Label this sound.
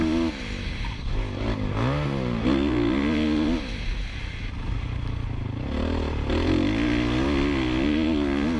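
motorcycle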